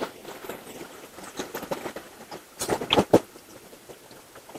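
A knife slicing a fresh banana flower: a few faint crisp cuts, clustered about three seconds in, over a quiet background.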